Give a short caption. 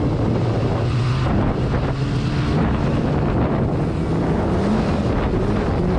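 Arctic Cat mountain snowmobile engine running hard while riding through deep powder, its pitch rising and falling with the throttle. The engine is loud throughout.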